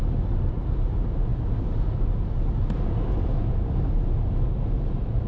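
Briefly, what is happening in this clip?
Steady low rumble of a car driving at highway speed, heard inside the cabin: tyre and road noise with the engine beneath.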